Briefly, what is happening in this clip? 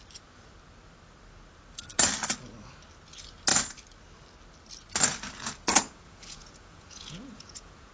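Kennedy half-dollar coins clinking against each other as they are handled and sorted by hand. There are sharp separate chinks, a few of them in short quick clusters.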